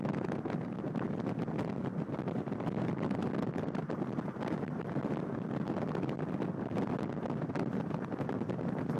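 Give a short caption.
Steady rushing wind noise on the microphone of a camera held in a slow-moving car, over the car's running and road noise.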